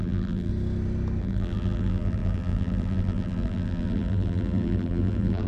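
Quad (ATV) engines running at low revs under light throttle, the pitch stepping up and down a few times, while one quad pulls another out of deep mud on a tow line.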